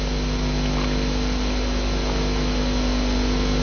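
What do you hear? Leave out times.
Steady electrical hum with a faint even hiss, the recording's background noise, with no other distinct sound.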